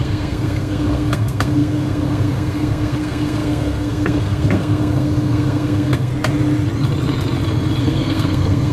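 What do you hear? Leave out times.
Countertop blender motor running steadily on a thick ice-cream mix while a spoon pushes the contents down.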